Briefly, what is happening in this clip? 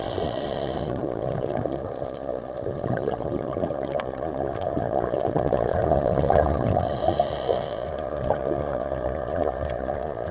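Scuba diver breathing through a regulator underwater: a short hiss on each inhale.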